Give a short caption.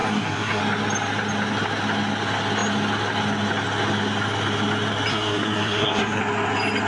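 Caterpillar D6R XL crawler bulldozer's diesel engine running under load with a steady drone.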